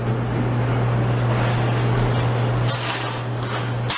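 Metal shopping cart being handled and pushed, rattling with a few sharp clinks over a steady low hum.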